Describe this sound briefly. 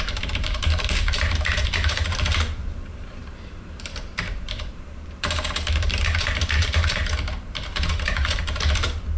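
Typing on a computer keyboard.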